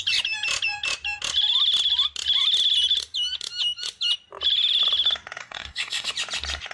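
Javan mynas (jalak kebo) calling noisily: fast, shrill chattering trills and squawks in bursts with brief gaps, a little quieter near the end. This is a bird-trapping lure recording (suara pikat) used to draw in wild mynas.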